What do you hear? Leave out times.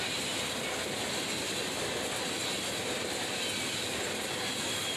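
Freight train tank cars rolling past, their steel wheels on the rails making a steady, unbroken rolling noise.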